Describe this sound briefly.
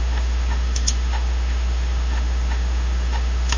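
Low steady hum with a few faint, scattered clicks.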